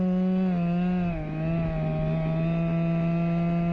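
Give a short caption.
Go-Ped scooter's small two-stroke engine running under way, its pitch rising and dipping with the throttle several times.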